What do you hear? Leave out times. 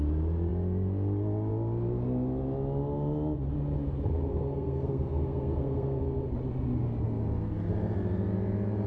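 Yamaha R6 inline-four sport bike engine under way, heard from the bike itself.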